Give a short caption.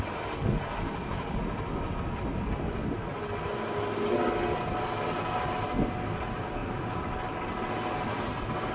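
Valtra C120 tractor's diesel engine running steadily as the tractor drives across the field, with occasional knocks and rattles from the rig, heard from the back of the tractor.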